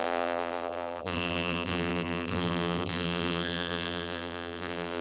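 Indoor basketball game: the ball bouncing on the court and several short high squeaks of sneakers on the hall floor, echoing in a large sports hall.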